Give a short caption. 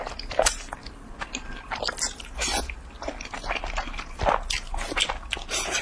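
Close-miked eating sounds: noodles slurped up and chewed.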